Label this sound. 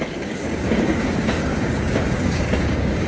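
steam train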